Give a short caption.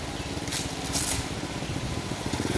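A motor scooter's small engine running as it is ridden.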